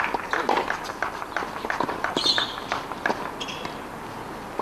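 Scattered light taps and footsteps on a hard tennis court, with one sharper knock a little under a second in and a brief high chirp about halfway through.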